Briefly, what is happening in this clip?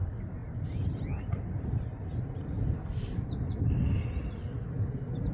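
Wind rumbling steadily on the microphone.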